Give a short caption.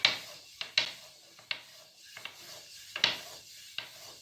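Long, thin wooden rolling pin (oklava) rolling dough out on a floured granite countertop.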